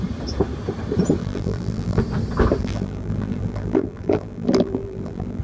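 Mercedes city bus standing with its engine idling, a steady low rumble heard from inside the cabin, with scattered sharp clicks and knocks from the bus's fittings.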